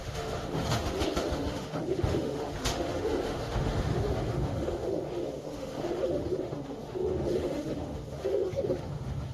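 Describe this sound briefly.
Alföldi-Körösi tumbler pigeons cooing, several low coos overlapping without a break, with a few sharp clicks here and there.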